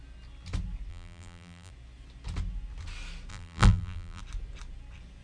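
Computer mouse and keyboard being worked: a few separate sharp clicks and knocks, the loudest about four seconds in, with a brief hiss just before it and fainter ticks after.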